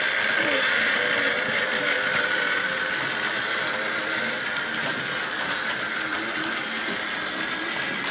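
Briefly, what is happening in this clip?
OO gauge model trains running round a layout.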